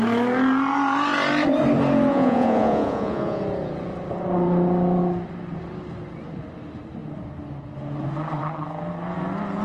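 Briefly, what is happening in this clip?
Nissan GT-R's twin-turbo V6 revving hard on an autocross run.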